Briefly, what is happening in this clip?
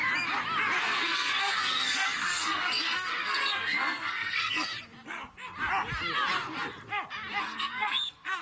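A troop of baboons calling together in a dense chorus of overlapping screams and barks.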